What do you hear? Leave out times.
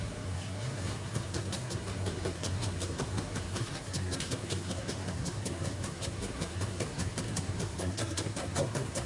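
Felting needle stabbing repeatedly into wool.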